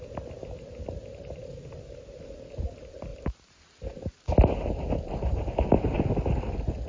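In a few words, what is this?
wind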